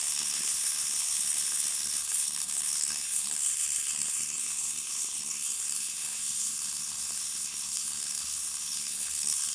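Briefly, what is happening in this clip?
Custom coil tattoo machine buzzing steadily as its needle works ink into skin.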